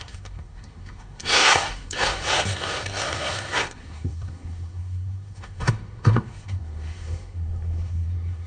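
A scraping rustle for about two seconds, then two sharp knocks a third of a second apart, then a low steady hum. These are handling noises as the stone block and drill are taken up.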